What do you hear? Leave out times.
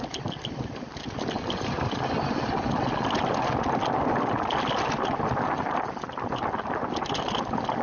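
Mountain bike rolling along a dirt trail: a steady rush of tyre noise and wind on the microphone that swells and eases, with small rattles and clicks from the bike.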